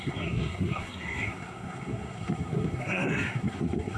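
Wind gusting on the phone's microphone, an uneven low rumble, in a pause in the group singing, with a few faint high chirps in the first second or so and a brief louder burst about three seconds in.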